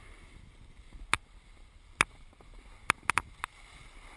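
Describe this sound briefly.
Snowboard sliding over packed snow, a steady rushing hiss, with sharp clicks and knocks in two clusters.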